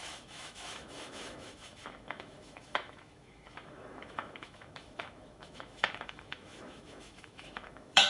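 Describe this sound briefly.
Small paint roller rolling paint onto steel plates, a soft repeated rubbing with light clicks.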